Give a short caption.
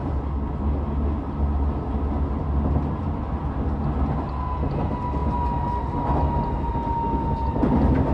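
Tokyo Metro 16000 series electric train heard from inside the car, its traction motor and inverter tone falling slowly and steadily in pitch as the train slows for the station, under a constant running rumble. The wheels clack over rail joints now and then.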